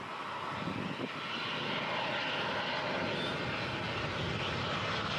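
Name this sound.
jet airliner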